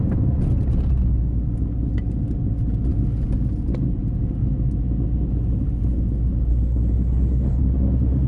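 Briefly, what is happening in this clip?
Inside the cabin of a 2001 Saab 9-5 Aero on the move: its turbocharged four-cylinder engine running under a steady road and tyre rumble, with a few short knocks.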